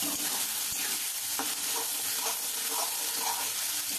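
Onion, garlic and spice masala sizzling in hot mustard oil in a kadhai while a spatula stirs it, with a few short scrapes of the spatula against the pan. The masala is being fried down (bhuna) until the oil separates.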